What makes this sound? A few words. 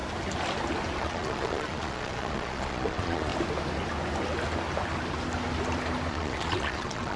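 aquarium filter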